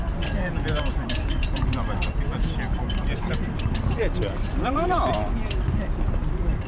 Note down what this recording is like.
Brighton Beach Dinghys, breezy day on Brighton Beach.